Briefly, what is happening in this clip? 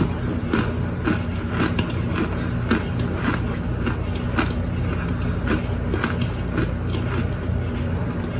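Chunks of baked Argo cornstarch being crunched and chewed in the mouth.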